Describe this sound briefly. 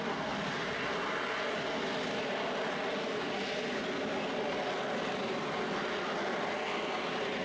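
Harrier jump jet's Pegasus vectored-thrust turbofan running at hover power, a loud, steady rush of jet noise with a few steady low tones through it.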